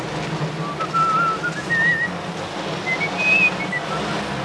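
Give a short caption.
Someone whistling a wandering tune, the notes gliding up and down, over a steady low rumble of street traffic.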